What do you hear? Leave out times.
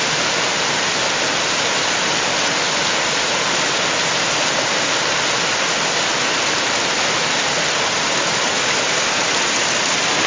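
Waterfall and stream pouring down a narrow rock gully.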